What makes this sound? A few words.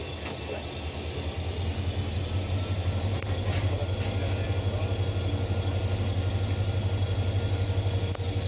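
locomotive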